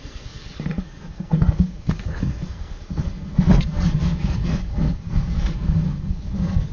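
Irregular scraping, rustling and knocks of a cardboard shipping box being wrestled open, mixed with rumbling handling noise on the microphone. The knocks get louder and denser about halfway through.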